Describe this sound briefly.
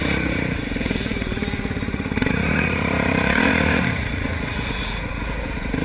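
Dirt bike engine heard from the rider's helmet camera, revving up and easing off again and again through the gears, over a steady rush of wind noise.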